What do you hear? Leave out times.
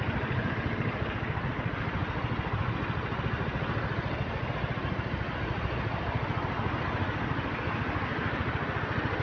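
Piaggio MP3 300 hpe three-wheeled scooter's single-cylinder four-stroke engine idling steadily.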